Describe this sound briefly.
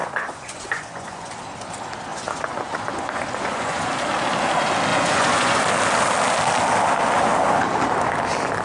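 Tyre noise of vehicles rolling over a stone-sett cobbled street.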